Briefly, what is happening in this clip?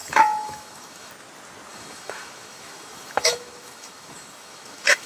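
Metal cookware clinking.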